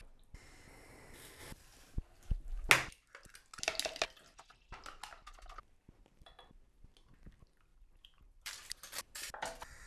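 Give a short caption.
Kitchen food-preparation sounds.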